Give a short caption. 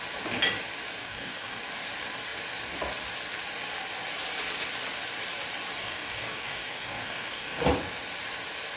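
Cabbage, carrots and green beans sizzling steadily in a pan with a little water, steam hissing off them.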